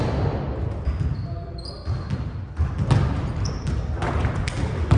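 Basketball bouncing on a hardwood gym floor, a series of irregular thuds echoing in the hall, with short sneaker squeaks between them.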